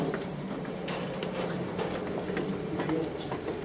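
Footsteps on outdoor concrete stairs, a sharp step or scuff about twice a second, over a steady low hum.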